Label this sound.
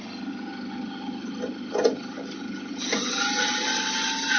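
electric screwdriver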